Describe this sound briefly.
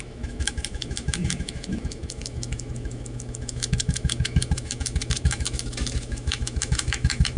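A stiff-bristled brush dabbing thick purple paint onto a textured canvas in quick, repeated taps.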